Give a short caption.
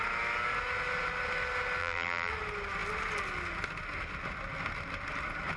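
Onboard engine of a small open-wheel dirt-track race car running at racing speed.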